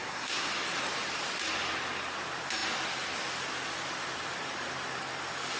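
Combined silage baler and wrapper running with a steady mechanical drone and low hum, with three sharp knocks about a second apart during the first three seconds before it settles to the drone alone.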